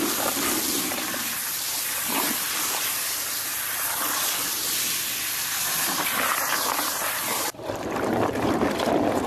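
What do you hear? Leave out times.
Muddy rinse water pouring and splashing out of a tipped rubber basin onto the ground.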